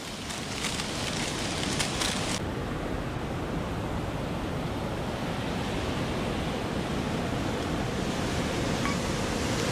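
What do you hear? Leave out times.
Steady rushing of a cascading mountain stream.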